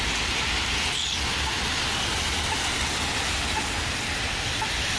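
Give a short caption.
Road traffic: cars driving on rain-wet pavement, a steady wash of tyre and engine noise with a low rumble.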